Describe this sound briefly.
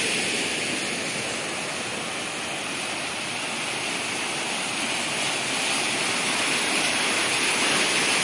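Water churning and foaming as it rushes through an open concrete channel of a drinking-water treatment plant: a steady rushing sound.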